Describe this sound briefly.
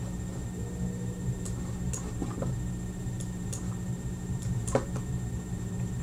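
Scattered small clicks.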